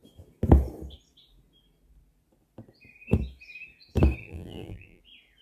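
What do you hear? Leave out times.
Small birds chirping in quick twittering runs, broken by a pause, while an embroidery needle and thread are drawn through fabric stretched in a hoop, giving short rasps and taps that are the loudest sounds.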